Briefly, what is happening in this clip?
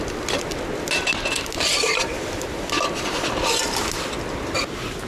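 Metal camp cookware being handled: scattered clinks and knocks, a few ringing briefly, over a steady background hiss.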